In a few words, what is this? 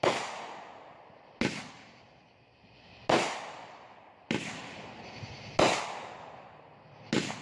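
fireworks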